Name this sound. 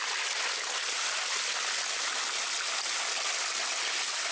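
pouring water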